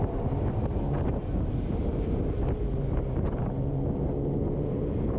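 Motorbike engine running under way, its note shifting in pitch, with wind rumbling over the microphone.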